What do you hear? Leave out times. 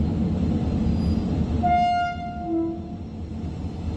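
Goods train of tank wagons rolling along the track, a steady rumble of wheels on rails.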